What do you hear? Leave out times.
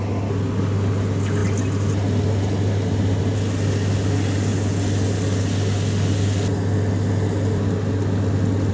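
Home-kitchen cooking sounds over a steady low hum.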